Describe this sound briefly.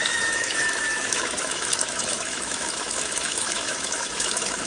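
Aquarium water circulating with a steady rushing trickle.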